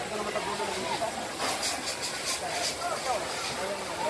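Fire hose spraying water onto smouldering debris, a steady hiss that comes in several stronger pulses around the middle, with people talking over it.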